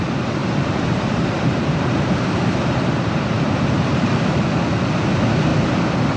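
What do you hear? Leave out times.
Water rushing out beneath the Tucuruí Dam's spillway gates and churning below them.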